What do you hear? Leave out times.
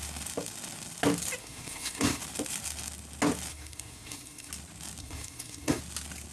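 Small wood fire of split kindling and cardboard egg tray catching and burning, with a continuous crackling hiss.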